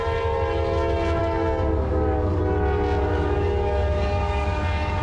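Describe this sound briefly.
A Norfolk Southern diesel freight locomotive's horn held in one long chord over the low rumble of the passing train.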